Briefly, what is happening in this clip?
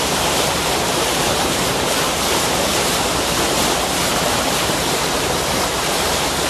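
Steady rush of churning sea water.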